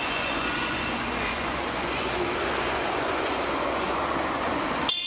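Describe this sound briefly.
City street traffic: the steady noise of passing cars and scooters.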